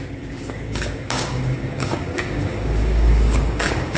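A deck of tarot cards being shuffled by hand: a run of soft, irregular card clicks and slaps, with a low rumble swelling near the end.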